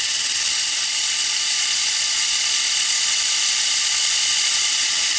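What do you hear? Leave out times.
Cylinder boring bar running as it bores a Yamaha 701 cylinder sleeve out to its final 84 mm size.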